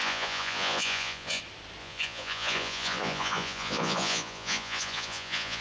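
Irregular light clicks, taps and rustles of small objects being handled, with a louder cluster about three and a half seconds in.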